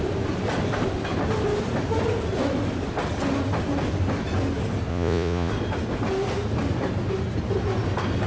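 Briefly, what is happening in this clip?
Freight train cars rolling steadily past, their wheels clicking over the rail joints at irregular intervals.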